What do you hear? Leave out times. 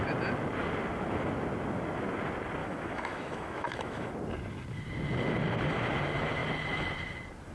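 Wind rushing over the camera microphone during a tandem paraglider flight, a steady noise that swells and dips, with a couple of brief knocks.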